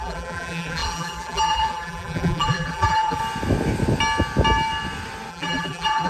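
Steam locomotive's bell ringing in a steady swinging rhythm, about two strokes a second. Near the middle come a few deep, noisy chuffs from the engine.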